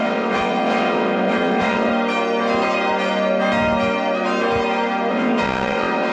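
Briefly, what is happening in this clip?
Full peal of five swinging bronze church bells heard close up inside the belfry: four Friedrich Wilhelm Schilling bells of 1962 (strike notes g', b-flat', c'' and d'') and a Mathias Stapf bell of 1772 (e-flat''). Their clappers strike in an irregular, overlapping pattern over a continuous ringing hum.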